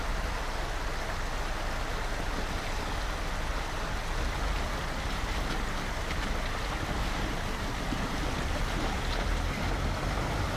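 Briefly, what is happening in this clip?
Land Rover engine running steadily.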